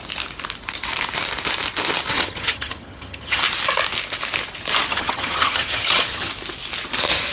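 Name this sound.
packaging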